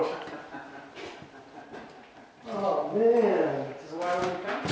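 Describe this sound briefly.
People talking.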